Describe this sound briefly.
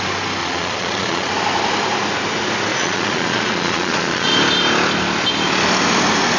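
Road traffic on a steep climb: a UD Quester heavy truck's diesel engine pulling a load of concrete railway sleepers uphill in a steady drone.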